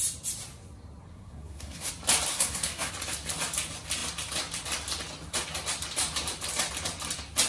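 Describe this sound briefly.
Rustling and crinkling of artificial Christmas tree branches and decorations being handled, many short crackles close together, over a low steady hum.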